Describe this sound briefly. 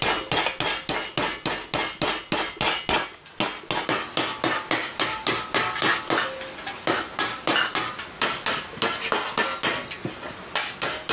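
Hammer beating dented pressed-steel electric-motor covers back into shape.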